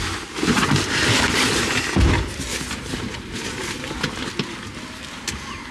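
Handling noise: wool clothing rubbing against a handheld camera and its microphone, with one sharp knock about two seconds in, then quieter scuffs and clicks.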